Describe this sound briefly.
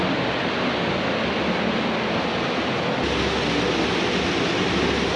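Small waterfall pouring through a narrow sandstone slot into a pool.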